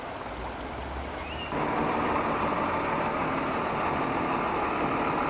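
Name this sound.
engine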